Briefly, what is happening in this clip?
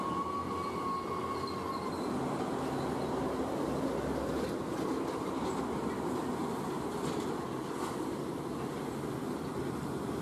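Heavy diesel truck engine pulling away and accelerating, its pitch rising and falling as it works up through the gears, over steady tyre and road noise. The main source is a Hino Ranger FM 285TH tractor hauling an LPG tank semi-trailer.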